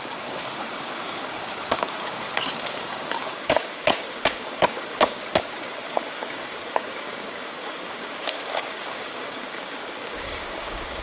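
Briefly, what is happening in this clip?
Knife chopping lemongrass and a pale root on a round wooden chopping board: sharp knocks in runs of several quick strokes with pauses between, over the steady rush of a flowing stream.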